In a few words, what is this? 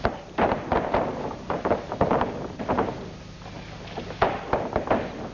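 wrestling impacts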